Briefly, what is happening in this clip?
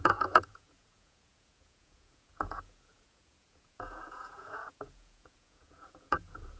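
Water and handling noise from a diver gripping a speared pike, heard through an underwater camera housing: knocks, scrapes and bubbling in five irregular bursts.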